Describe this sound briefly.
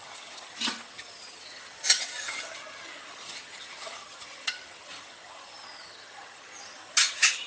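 Fish curry boiling in a metal pot over a wood fire, a steady bubbling hiss, with a ladle stirring and clinking against the pot a few times.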